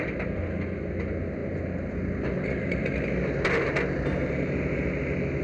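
Fire truck's diesel engine running steadily, a low even rumble, with a few short clanks and a brief hiss about three seconds in.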